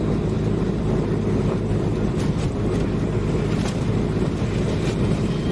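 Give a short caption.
Auto-rickshaw's small engine running steadily under way, with a low drone from inside the cabin and a few short knocks and rattles along the way.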